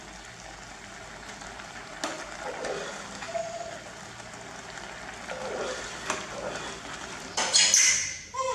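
Vegetable rice porridge simmering and bubbling in a saucepan on a portable gas stove, with a metal ladle stirring it and knocking against the pan a few times. About seven seconds in, a louder, harsher sound lasts about a second.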